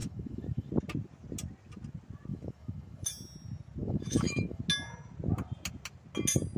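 Hand wrench clinking against the bolts and steel engine-support bracket: a run of sharp metallic clicks and several ringing clinks about three to six seconds in, over a steady low rumble.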